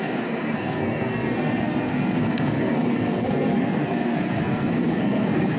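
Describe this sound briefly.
A machine running steadily: a constant low hum at an unchanging pitch, with an even hiss over it.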